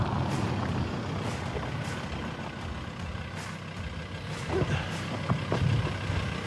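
Pickup truck engine running and its tyres rolling over a gravel road as it comes up slowly and pulls to a stop alongside, a steady low rumble throughout.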